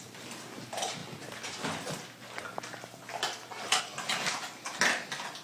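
American Staffordshire Terrier chewing on a whole raw chicken: irregular wet chewing with crunches and clicks, the sharpest about three and a half seconds in and again about four and a half seconds in.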